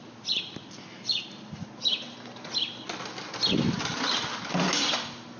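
A bird calling over and over, a short falling chirp about once every three-quarters of a second. From about two and a half seconds in, a rush of rustling and handling noise builds over it, loudest about four and a half seconds in.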